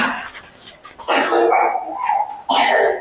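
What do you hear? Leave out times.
A dog barking several times in short, rough bursts.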